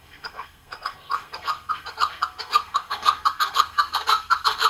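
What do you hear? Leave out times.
Chukar partridge calling.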